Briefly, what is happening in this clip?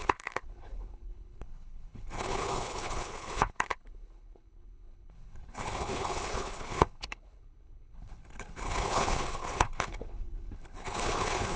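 Knife slicing through a log of kinetic sand, one cut after another.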